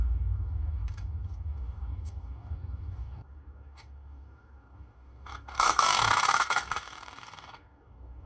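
Tin pop-pop toy steam boat, its candle-heated engine starting to pulse: a loud, rapid rasping putter about five and a half seconds in that lasts a second or two and then fades. A few light clicks come before it.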